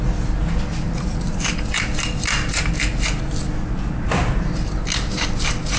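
Salt and pepper sprinkled by hand onto a scored whole snapper on a wooden cutting board. From about a second in, the grains land as a scatter of fine, crisp ticks, with one louder knock about four seconds in.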